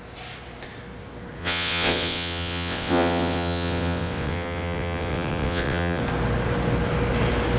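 Park Industries CrossCut stone miter saw's cutting head on its rapid return, running steadily back along its rail. It starts abruptly about a second in with a brief hiss.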